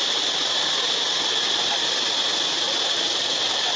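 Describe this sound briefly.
Steady high-pitched drone of insects, one unchanging tone over a constant hiss.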